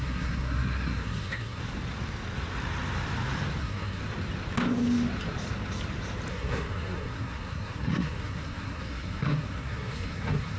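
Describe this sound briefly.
Heavy diesel dump truck engines.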